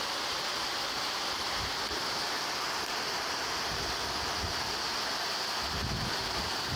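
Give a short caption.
Heavy rain falling steadily, a continuous loud hiss.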